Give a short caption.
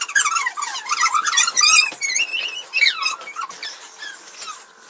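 High-pitched squeals and shrieks from children play-fighting on a bed. The cries come one after another in short, wavering bursts.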